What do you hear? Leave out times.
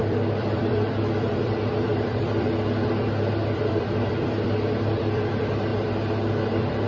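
A steady low hum with a faint hiss that stays even and does not change.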